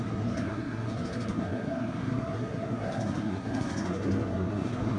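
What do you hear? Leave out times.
Moving train running steadily.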